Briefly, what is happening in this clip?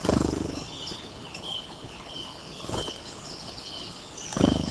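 Birds calling.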